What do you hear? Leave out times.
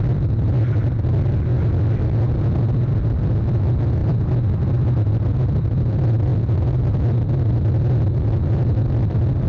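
Loud, steady low rumble of wind buffeting an outdoor camera microphone in rainy, stormy weather.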